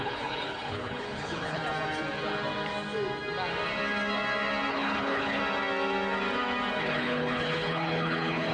Organ in the Église Saint-Gervais-Saint-Protais, Paris. Binaural recording